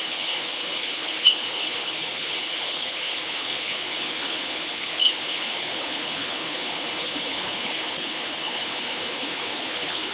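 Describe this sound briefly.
Haas EC-400 horizontal machining center running: a steady hiss with a faint hum.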